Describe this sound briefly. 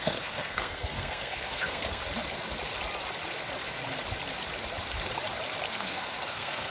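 Steady outdoor background hiss on a hilltop campsite.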